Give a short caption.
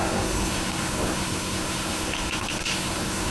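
Computer keyboard being typed on: a few scattered keystroke clicks in small clusters, with pauses between them.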